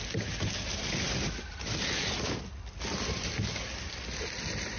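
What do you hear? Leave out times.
Traxxas TRX-4 Defender RC crawler driving over dry leaf litter and twigs, its tyres crackling and snapping through the leaves.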